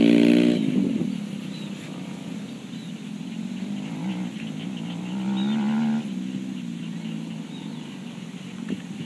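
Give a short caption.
A vehicle engine revving in several surges.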